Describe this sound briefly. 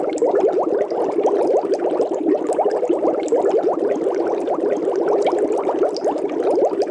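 Air bubbling steadily through aquarium water: a dense, unbroken stream of small pops and gurgles.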